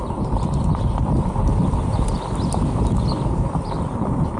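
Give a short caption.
Bicycle tyres crunching and rattling over a gravel road, mixed with wind rumbling on a helmet-mounted camera's microphone.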